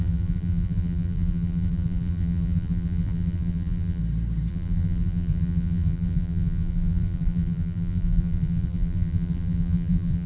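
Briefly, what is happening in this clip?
Twin-turbocharged Jeep Grand Cherokee SRT8's V8 idling with a steady low rumble, heard from inside the cabin.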